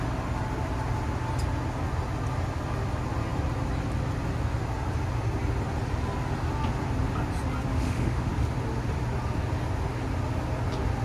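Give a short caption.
Shuttle bus running: a steady low rumble of engine and road noise with no change in level, and a few faint clicks over it.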